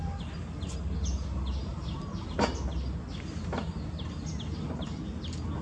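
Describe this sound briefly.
Outdoor ambience.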